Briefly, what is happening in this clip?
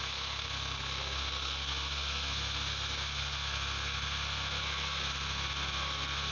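Massey Ferguson 135 tractor engine running steadily under load while pulling a plough, growing gradually louder as the tractor approaches.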